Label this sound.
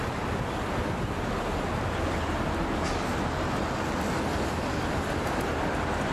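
diesel locomotive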